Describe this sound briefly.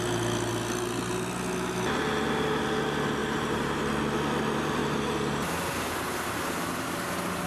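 Kubota M6040SU tractor's diesel engine running steadily under load as it pulls a rotary tiller through deep mud.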